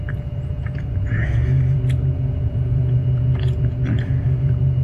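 A person chewing a mouthful of soft chocolate snack cake, with small wet mouth clicks and smacks. A steady low hum sits behind it and grows louder about a second in.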